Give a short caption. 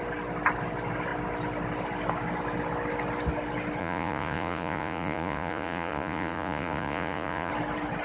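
Steady machine hum with several held tones, from a motor or pump running in the room.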